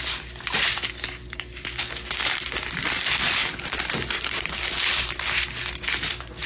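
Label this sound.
plastic bag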